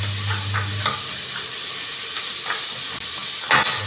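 Onions frying in mustard oil, sizzling steadily in a pot on a gas burner, with light clinks of a spoon in a steel bowl and a sharper clink near the end. A low hum sounds during the first second.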